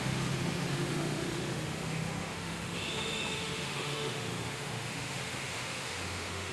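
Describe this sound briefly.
Heavy rain pouring down on a wet road, a steady hiss with splashing water.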